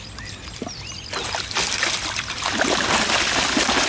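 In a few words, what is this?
splashing water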